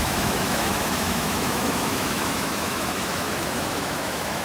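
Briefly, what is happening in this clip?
Steady rushing of a rocky mountain stream pouring over small cascades into a pool.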